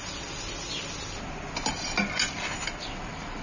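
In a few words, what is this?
frying pan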